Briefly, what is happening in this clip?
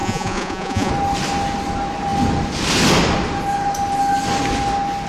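Servo-hydraulic actuators driving a timber test building through a real-time hybrid simulation test: a steady high whine over a hiss of running hydraulics.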